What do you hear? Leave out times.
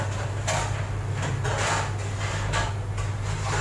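Someone rummaging inside a low kitchen cabinet: scattered knocks, clatters and rustles of things being moved about, over a steady low hum.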